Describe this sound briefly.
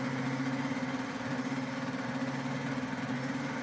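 Pampered Chef Deluxe Cooking Blender's motor running steadily at speed 3 with a low hum, blending pineapple and raspberry into a smooth purée.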